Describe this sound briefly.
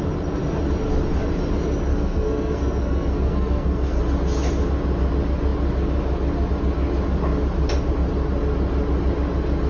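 Cabin sound of a 2006 Orion VII low-floor bus: its Cummins ISL9 diesel runs steadily with a low drone and an even hum that does not change pitch.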